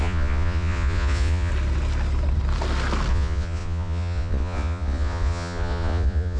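Wind rumbling on an action camera's microphone, a steady low rumble with a few scattered clicks and knocks.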